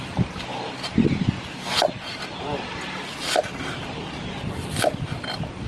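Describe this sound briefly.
A cleaver slicing an onion on a wooden chopping board.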